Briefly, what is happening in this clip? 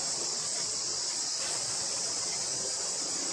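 Steady high-pitched chorus of insects buzzing without a break.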